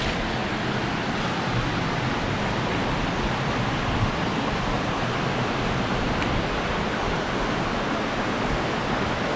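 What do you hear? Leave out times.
Steady rush of a rocky stream flowing at the top of a waterfall: an even, unbroken noise of running water.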